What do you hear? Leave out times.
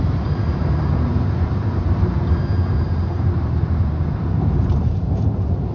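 Steady road and engine noise heard inside a car's cabin at highway speed, around 130 km/h in sixth gear.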